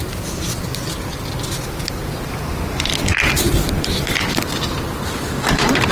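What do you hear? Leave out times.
Handling noise from a phone camera moved around inside a car: scattered clicks and rustles over a low steady rumble.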